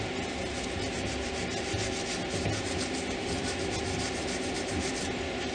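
Scotch-Brite abrasive pad scrubbed back and forth with light pressure over the oiled gasket surface of an aluminum cylinder head, in quick rasping strokes, scuffing off the last traces of old head-gasket residue.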